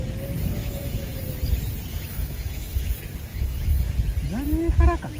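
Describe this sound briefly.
Wind buffeting the microphone.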